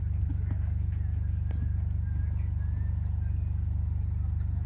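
A steady low mechanical drone with a fast, even pulse, like a nearby idling engine, with a few faint bird chirps over it.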